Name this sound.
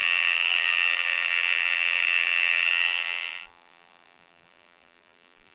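novelty DVD case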